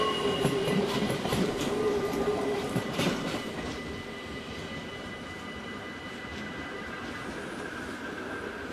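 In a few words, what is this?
train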